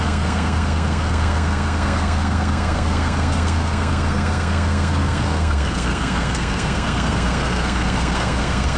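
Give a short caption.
Engine and road noise inside a work vehicle's cab as it drives.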